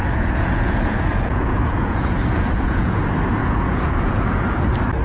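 Steady low outdoor rumble with no single sound standing out.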